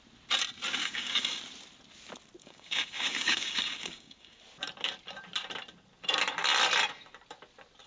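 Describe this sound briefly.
Raw lamb pieces handled on a metal tray: several short bursts of metal clinking and scraping.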